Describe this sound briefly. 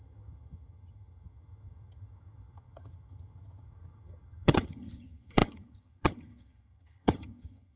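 Shotguns firing at pigeons in two strings of sharp, loud shots.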